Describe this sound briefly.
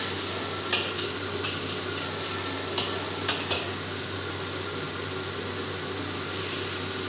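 Steady roar of a commercial wok range, its gas burner and extraction hood running, with a low hum underneath.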